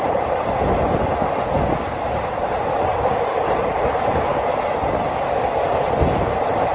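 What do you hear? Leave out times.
Passenger train carriages running at speed on elevated track, heard from an open window: a steady rumble and rush of wheels and wind, with a few sharp clicks along the way.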